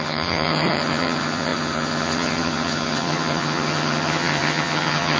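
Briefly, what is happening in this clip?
Loaded light dump truck's diesel engine running steadily at low revs as it moves along a gravel road.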